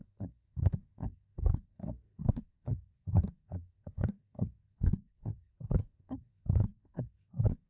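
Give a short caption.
Hands patting the silicone ears of a binaural dummy-ear microphone in a steady rhythm.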